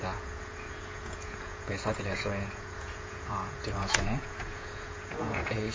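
Indistinct voices over a steady electrical hum and hiss, with a few faint clicks.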